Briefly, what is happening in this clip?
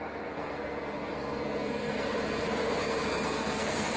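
A Volvo truck approaching along the road and passing close by.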